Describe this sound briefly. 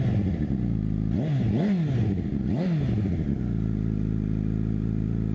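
Honda CBR1000RR's inline-four engine blipped repeatedly from idle, each rev rising and falling quickly, through an Akrapovič silencer run without its dB killer.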